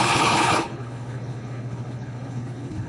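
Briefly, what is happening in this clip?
Espresso machine switching on with a sudden steady pump hum.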